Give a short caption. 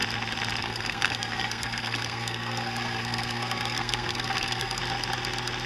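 Motor scooter engine running at road speed.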